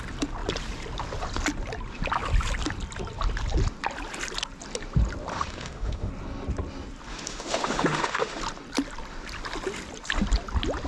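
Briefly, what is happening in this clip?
Kayak paddle dipping and pulling through the water, with irregular splashes and drips and water sloshing against the hull.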